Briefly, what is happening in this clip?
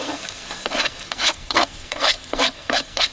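Shrimp sizzling in an aluminium pot while a metal spatula stirs them, scraping and clacking against the pot.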